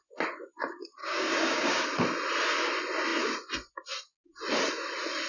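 A cardboard box being handled and opened, scraping and rustling in two long stretches with a few sharp knocks and clicks in between.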